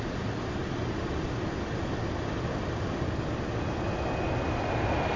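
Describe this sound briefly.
Steady rush of a jet's engine and airflow noise heard aboard on final approach, with a strong low rumble, slowly growing louder.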